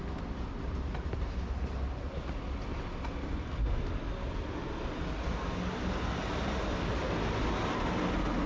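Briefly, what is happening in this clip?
Street traffic ambience.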